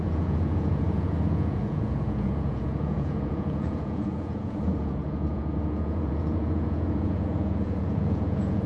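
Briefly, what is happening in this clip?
Caterpillar C9 ACERT diesel engine of a Neoplan AN459 articulated bus, heard from on board.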